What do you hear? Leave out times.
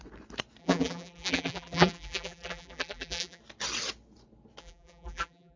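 Crinkling and crackling of plastic card packaging being handled.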